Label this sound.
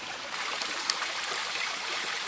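stream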